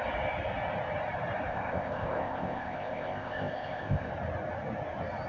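Distant freight train rolling along the line: a steady, even rumble of wheels on rails with no horn.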